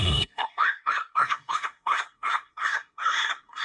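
Dog yelping, a rapid run of short high cries at about three a second. Outdoor background noise cuts off abruptly about half a second in, leaving only the yelps.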